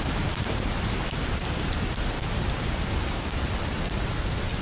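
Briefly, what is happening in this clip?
Wood fire burning in a split-log stove, giving sparse crackles and pops.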